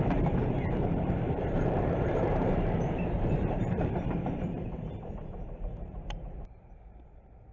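Freight train of covered goods wagons passing close by: wheels rumbling and clacking over the rail joints, fading as the last wagons go by. The sound drops away abruptly about six and a half seconds in, leaving a quiet steady background.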